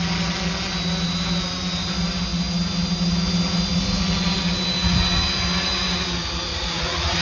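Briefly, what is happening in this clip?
Small quadcopter's four electric motors and propellers buzzing steadily in flight.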